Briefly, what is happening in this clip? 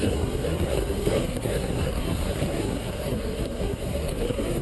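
Aerotow tug's engine revving up in pitch as power comes on for the take-off.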